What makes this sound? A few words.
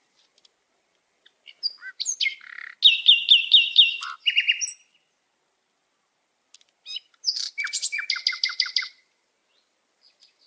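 bird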